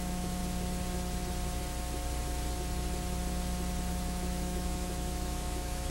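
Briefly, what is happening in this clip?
Steady electrical hum under a hiss, with several steady tones.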